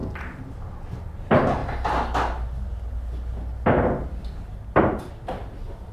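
A few hard knocks and clacks as billiard balls are handled and set down on the table between shots, several close together about one and a half seconds in, then single knocks near four and five seconds.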